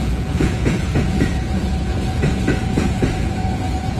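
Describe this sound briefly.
Cars of a short CSX manifest freight train (refrigerated boxcars, a covered hopper and tank cars) rolling past, their steel wheels clicking and clacking over the rail joints above a low rumble, with a steady high tone underneath.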